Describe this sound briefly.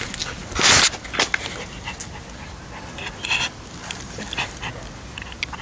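West Highland white terrier breathing and sniffing close to the microphone.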